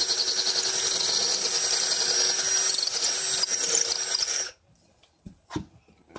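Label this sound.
power drill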